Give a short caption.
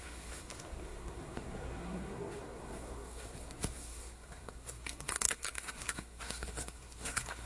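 Cardboard perfume sample card being handled and opened by hand: soft rubbing and scraping.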